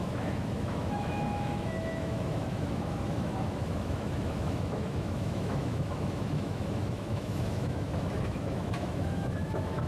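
Steady, loud low rumble of a running escalator in an underground MRT station, with a few brief faint tones about one to two seconds in and light clicks near the end.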